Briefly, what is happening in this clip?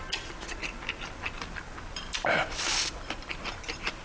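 A person chewing a mouthful of instant noodles with the mouth close to the microphone: many small wet clicks.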